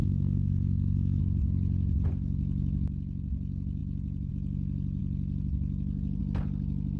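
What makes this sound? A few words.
car engine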